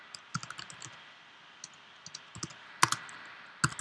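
Typing on a computer keyboard: scattered key clicks in short runs, with a few sharper keystrokes about three seconds in and near the end.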